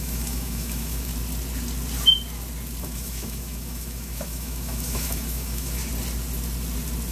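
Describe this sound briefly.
Flour-dusted chicken wings frying in oil at medium heat: a steady sizzle.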